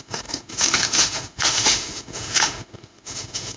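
Plastic cling film crinkling and crackling as it is peeled off a glass bowl, in a series of short crackles, the sharpest about one and a half and two and a half seconds in.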